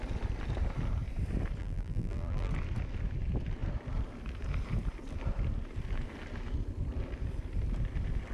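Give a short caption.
Wind buffeting the microphone over a low, fluttering rumble from a Specialized StumpJumper mountain bike rolling along a dirt trail.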